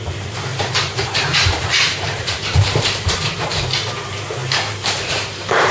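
Small sounds of a pet dog close by: soft breathing and scattered light taps of its paws on the floor. Near the end comes a short, sharp, much louder double sound.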